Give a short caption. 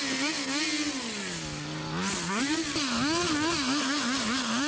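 Small petrol engine of lawn-care equipment running under load through tall grass, its pitch wavering up and down.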